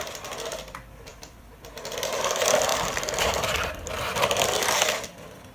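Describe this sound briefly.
Small electric motor and gearbox of a battery-powered remote-control toy bus whirring as it drives.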